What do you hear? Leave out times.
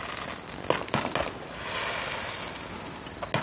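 Distant fireworks going off.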